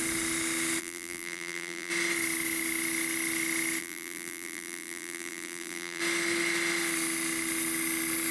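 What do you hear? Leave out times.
Work Sharp Ken Onion Elite belt sharpener running with a steady motor whine while its abrasive belt grinds a kitchen knife's edge.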